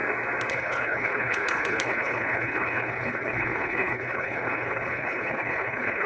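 Reuter RDR54 shortwave receiver putting out steady static hiss through its narrow upper-sideband filter while tuned across an empty stretch of the 20-metre amateur band, with no station heard. A few faint clicks come through between about a half and two seconds in.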